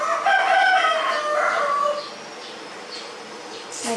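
One loud, drawn-out crowing bird call, lasting about two seconds.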